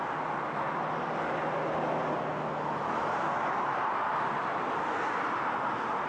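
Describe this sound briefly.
Motorway traffic passing below.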